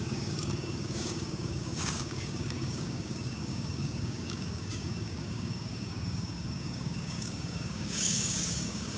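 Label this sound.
traffic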